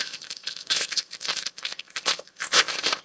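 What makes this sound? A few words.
foil wrapper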